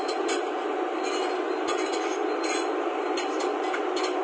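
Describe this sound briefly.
JCB crawler excavator's diesel engine running steadily.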